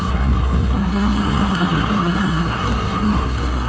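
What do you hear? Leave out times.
Banger racing car's engine running as the car drives on a mud track, heard from inside its stripped-out cabin, the engine note rising and falling.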